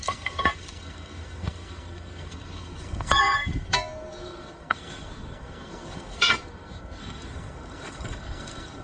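Steel crowbar clanking against rock: three ringing metal strikes. The first two come close together in the middle, and the second rings on for most of a second. The third comes a couple of seconds later.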